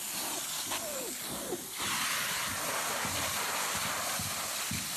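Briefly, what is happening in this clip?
Upholstery hand tool of a hot-water extraction cleaner drawn over seat fabric: a steady hiss of spray and vacuum suction, with short irregular squeaks and slurps as it passes over the cloth.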